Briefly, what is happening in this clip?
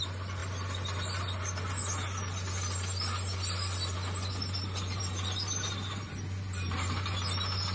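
Diesel engine of a Komatsu D51PX crawler bulldozer running steadily under load as a low drone.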